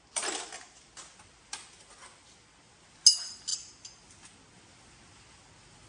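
Small pieces of scrap metal clinking and clattering as they are sorted by hand: a clatter about half a second in, a few light clicks, then a sharp ringing metal clink a little after three seconds and a lighter one just after it.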